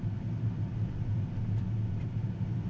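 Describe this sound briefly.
John Deere S790 combine's engine running steadily, heard from inside the cab as a constant low hum.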